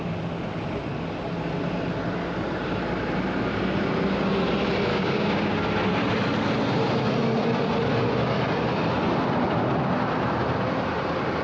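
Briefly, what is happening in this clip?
Wind and road noise from riding a bicycle along a road, with a heavy truck with a flatbed trailer overtaking.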